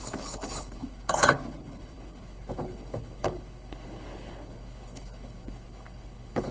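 Small tools and parts being handled on a workbench: a brief rustle, a sharper clack about one and a half seconds in, then scattered light clicks and ticks.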